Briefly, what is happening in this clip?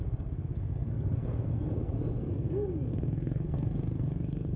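Motorcycle engine running while riding along a road, a steady low rumble mixed with wind noise on the microphone.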